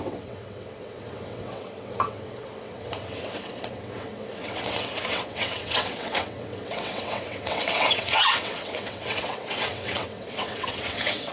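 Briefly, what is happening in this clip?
Plastic cling film crinkling and rustling in irregular bursts as it is pulled off the roll, torn and smoothed over a stainless steel mixing bowl, with a few sharper crackles and light knocks against the bowl.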